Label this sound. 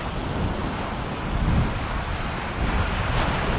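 ocean surf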